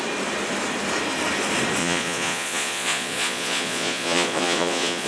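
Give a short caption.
Freight train cars rolling past at speed: a steady rumble and hiss of steel wheels on rail.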